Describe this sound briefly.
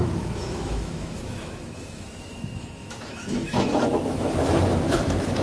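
ITK passenger elevator in use.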